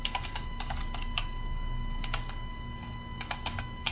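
Typing on a computer keyboard: an irregular run of key clicks as a word is typed, thinning out near the end.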